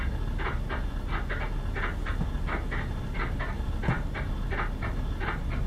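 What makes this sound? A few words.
panting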